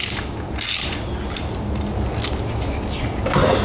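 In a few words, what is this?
ratchet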